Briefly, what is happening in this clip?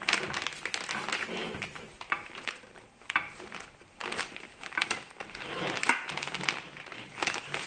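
Silver reflector fabric crinkling and rustling as it is handled, with scattered clicks and taps throughout.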